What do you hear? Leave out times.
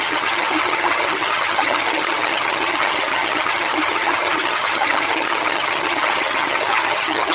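Rushing river water, a steady, unbroken rush of white-water rapids.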